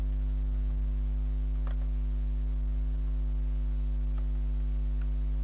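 Computer keyboard keys clicking in a few short scattered runs as a command is typed, over a steady electrical hum.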